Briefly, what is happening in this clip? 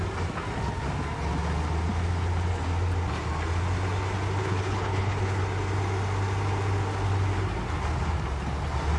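Heavy diesel earthmoving machinery running.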